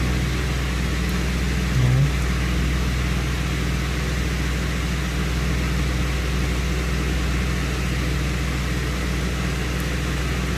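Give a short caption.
Steady low hum with a faint even hiss, the background noise of a machine running in the room.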